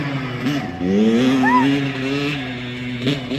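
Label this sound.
dirt bike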